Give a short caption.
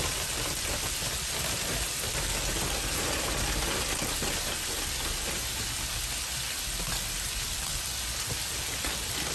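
Shrimp, onions and green chilies sizzling steadily in hot oil in a frying pan. A few short, sharp taps come through now and then.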